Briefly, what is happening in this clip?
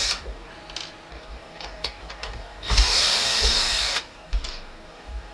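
Cordless drill/driver backing out Phillips screws from a subwoofer's mounting in a plastic enclosure.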